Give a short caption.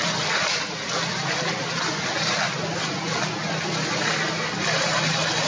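Outdoor ambience: a steady low engine-like hum under a rustling, crackling haze, with a few sharper crackles as of dry leaves being disturbed, and faint voices.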